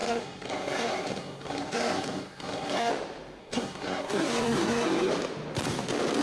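Aerial fireworks shells bursting: a few sharp bangs, about 3.5 and 5.5 seconds in, with dense crackling from the glittering stars that swells loudest in the second half.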